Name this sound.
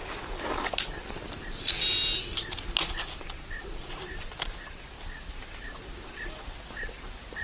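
fishing reel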